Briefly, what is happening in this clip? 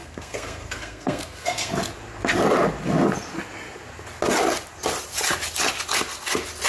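A metal garden trowel chopping and stirring wet soil in a basin.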